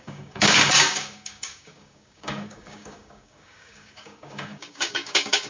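Metal clatter and clicks from hands and pliers working on a stripped microwave's sheet-metal chassis and wiring: one loud clatter about a second in, then a quick run of sharp clicks near the end.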